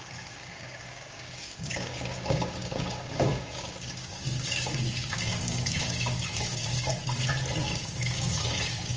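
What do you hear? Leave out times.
Kitchen tap running into a sink, the water splashing and changing as hands work under the stream, with a few light knocks.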